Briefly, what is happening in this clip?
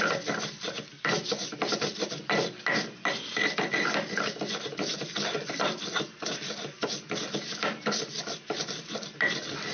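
Stone pestle grinding fresh red chilies on a flat stone mortar (Indonesian ulekan and cobek), a fast run of gritty rubbing and scraping strokes.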